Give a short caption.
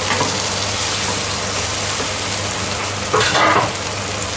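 Chopped tomatoes and onions sizzling in hot oil in a non-stick wok, with a steady frying hiss.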